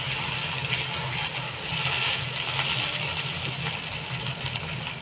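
Water poured into a hot cast-iron kazan of fried meat, onions and carrots (the zirvak for plov), hissing and bubbling as it heats up, over a low steady hum.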